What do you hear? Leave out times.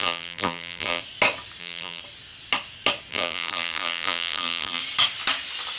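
Metal scraping with a few knocks.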